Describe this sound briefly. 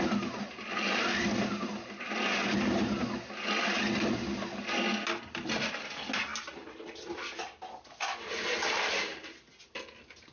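Plastic salad spinner being spun to throw rinse water off a basket of keyboard switch housings.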